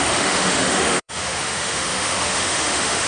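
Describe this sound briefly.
Steady road traffic with a vehicle engine running nearby.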